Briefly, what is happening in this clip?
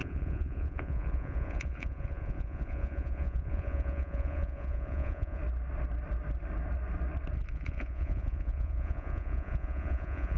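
Wind buffeting a bike-mounted action camera during a fast road-bike descent: a loud, steady low rumble.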